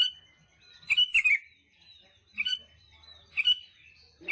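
Sooty-headed bulbul (kutilang) calling: five quick, sharp call phrases about a second apart, with softer chirps between them. It is a bulbul lure call, meant to set other bulbuls calling back.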